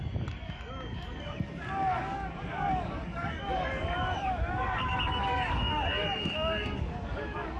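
Many voices of spectators and players talking and calling out over one another, with a long, steady, high whistle blast about four and a half seconds in.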